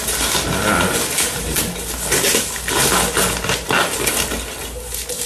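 Packaging rustling and crinkling while small items are lifted out of a parcel: irregular crackles and light taps.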